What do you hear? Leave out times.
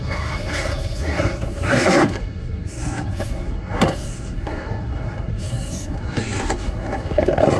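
RC rock crawler's electric motor and geared drivetrain whining as it crawls over rocks, with a few sharp knocks against the rock.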